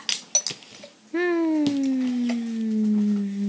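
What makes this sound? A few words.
voice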